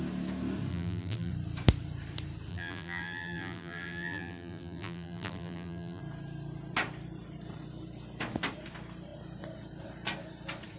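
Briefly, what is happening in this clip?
Open wood fire crackling under a cooking pot, with scattered sharp pops, over a steady high pulsing chirr.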